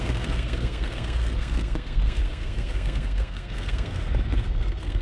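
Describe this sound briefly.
Car running on a rain-soaked road, heard from inside the cabin: steady low rumble of engine and tyres on wet tarmac, with rain on the windscreen.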